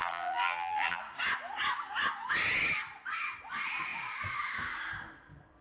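Person yelping, a fast string of short high-pitched cries, then a loud scream about two seconds in, followed by a long drawn-out cry that fades out before the end.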